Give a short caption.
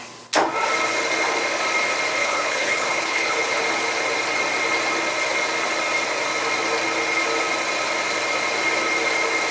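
Tree 2UVR milling machine spindle running steadily while a small twist drill bores into an aluminum bar.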